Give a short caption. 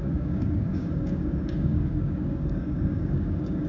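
Steady low hum and rumble of running machinery.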